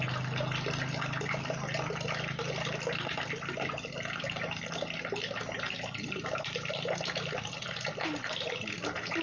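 Water running steadily, with a low hum that fades out about four seconds in and small clicks and taps throughout.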